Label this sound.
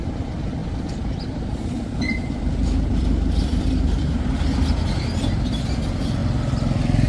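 traffic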